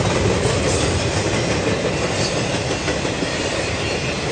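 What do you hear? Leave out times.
Double-stack intermodal freight cars of a Union Pacific train rolling past close by: a steady rumble and clatter of steel wheels on the rails. The train is coasting downgrade, so no locomotive engine is heard.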